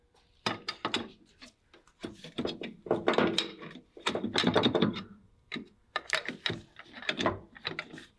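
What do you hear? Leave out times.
Hand tools knocking and clanking on a Lexus GX470's drive shaft as it is worked loose for removal.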